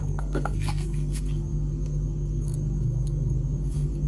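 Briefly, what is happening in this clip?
Small handheld electric screwdriver with an N20 gear motor: scattered handling clicks.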